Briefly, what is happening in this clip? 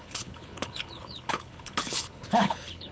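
Steel spoons clinking and scraping on stainless steel plates as two people eat rice, with a chicken clucking now and then.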